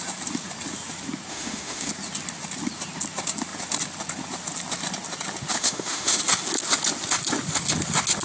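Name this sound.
horse hooves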